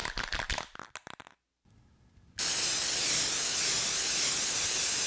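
Aerosol spray-paint can being shaken, its mixing ball rattling rapidly, thinning out and stopping about a second in. After a short pause, a loud, steady spray hiss runs for nearly three seconds and cuts off near the end.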